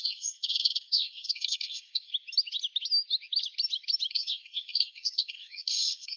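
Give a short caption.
Songbirds singing.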